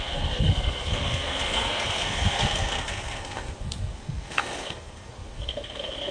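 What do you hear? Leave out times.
Kunray 72-volt electric motor of a Kawasaki quad converted to electric drive, giving a steady high whine as it drives the quad. The whine cuts out and comes back several times.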